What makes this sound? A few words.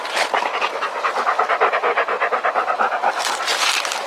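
dog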